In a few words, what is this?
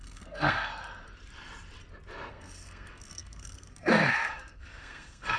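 sigh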